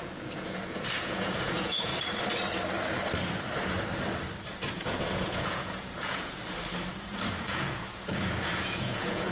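Rear-loader refuse truck running steadily while blue recycling carts are tipped into its hopper: repeated bangs and clatters of carts knocking the hopper edge and recyclables tumbling in, the loudest bang near the end.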